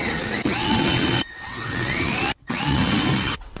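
Milwaukee cordless drill boring 1/4-inch holes into ceiling drywall in three short runs, its motor whine climbing in pitch as it speeds up.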